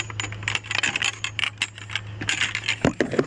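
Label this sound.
ski poles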